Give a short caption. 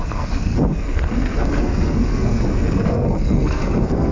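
Wind rushing over the microphone together with the rolling rumble of mountain-bike tyres on a loose dirt and gravel trail during a descent.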